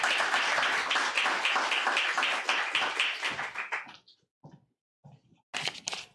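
Audience applauding steadily, then dying away about three and a half seconds in. A few knocks follow near the end.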